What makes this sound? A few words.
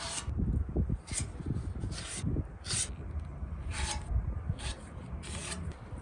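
putty knife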